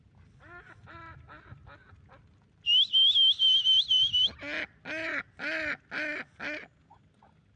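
Domestic ducks quacking: a series of about six quacks that fade off, then five loud quacks in quick succession about four and a half seconds in. Between the two series, for about a second and a half, a loud high warbling whistle sounds, the loudest thing heard.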